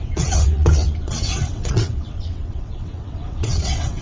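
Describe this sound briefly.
Metal spatula scraping and clinking against a kadai (wok) as cooled fried masala is scooped out onto a plate, in a series of separate scrapes with short pauses between them.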